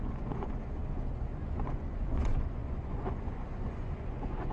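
Car driving on a rain-soaked highway, heard from inside the cabin: a steady low road and engine rumble, with one loud thump about two and a half seconds in.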